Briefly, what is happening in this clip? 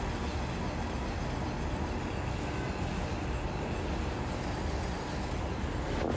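Vibrator motor buzzing at a low setting.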